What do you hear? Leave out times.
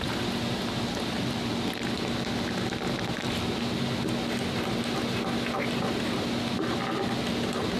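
A metal fork stirring powdered sugar and liquid into a lemon glaze in a small ceramic bowl.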